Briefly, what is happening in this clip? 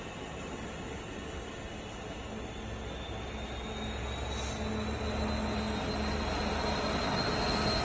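Freightliner Class 66 diesel locomotive, with its two-stroke V12 engine, passing close by hauling loaded hopper wagons.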